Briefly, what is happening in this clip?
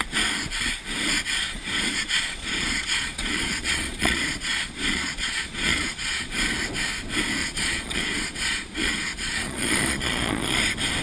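A mountain bike rider breathing hard and raggedly while racing downhill, over continuous tyre noise on a dirt trail and frequent small knocks and rattles from the bike over rough ground.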